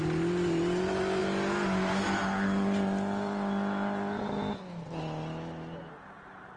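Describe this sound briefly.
Ford Escort rally cars driven flat out on a gravel stage: engines revving hard, the pitch climbing and dropping again and again through gear changes and lifts.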